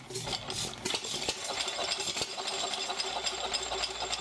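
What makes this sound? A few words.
stationary engine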